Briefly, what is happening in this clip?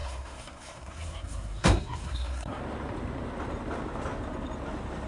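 Komatsu D65P crawler bulldozer working.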